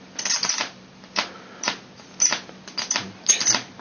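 ZVS-driven high-voltage Jacob's ladder, fed at about 21 volts, crackling in short irregular bursts about twice a second as each arc strikes across the rods, climbs and snaps out. A faint steady hum runs beneath.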